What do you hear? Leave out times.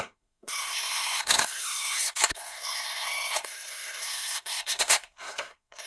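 Cordless Craftsman impact driver driving screws into a pine 1x2 frame through countersunk pilot holes, in three long runs, its motor whine wavering in pitch as the screws bite. Light clicks of clamps and wood being handled come first.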